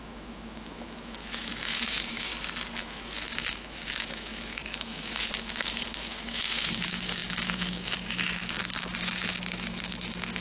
Sound effects > Natural elements and explosions
Sausage meat being squished by hand. Recorded in 2009, probably with a Sennheiser ME66 microphone.